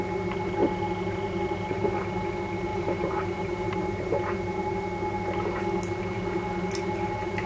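A man drinking beer from a glass: a few faint swallows over a steady, quiet hum.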